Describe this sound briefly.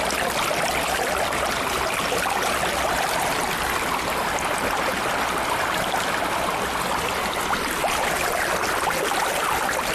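Continuous water ambience of trickling and bubbling water, steady throughout.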